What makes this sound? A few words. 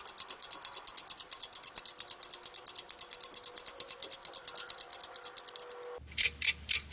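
cartridge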